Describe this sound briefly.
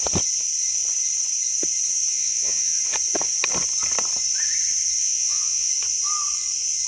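A steady high-pitched insect drone.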